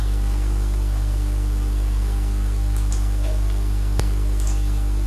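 Steady low hum under a few faint computer mouse clicks, the first right at the start and two more a few seconds in.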